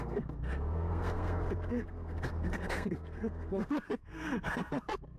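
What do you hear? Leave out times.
A motorbike engine revving hard during a drifting attempt, its pitch rising and falling.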